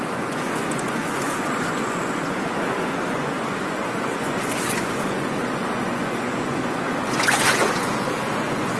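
Steady outdoor field-recording ambience by a pond: an even wash of wind and water noise, with a short cluster of crisp sounds about seven seconds in.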